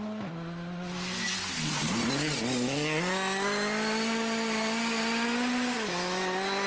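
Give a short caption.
Rally cars, among them a Škoda Fabia R5, driven flat out on a gravel stage one after another: engines revving up through the gears, dropping in pitch at each upshift, with gravel hissing under the tyres as the cars slide.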